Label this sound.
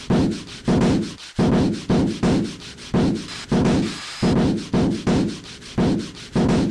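sanding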